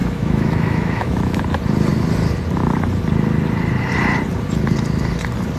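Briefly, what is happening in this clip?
Siberian mother cat purring steadily, a low rhythmic purr.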